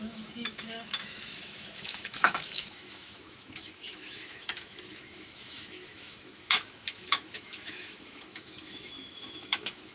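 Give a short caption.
Metal spoons and utensils clinking, knocking and scraping against metal plates and pots in scattered sharp strikes.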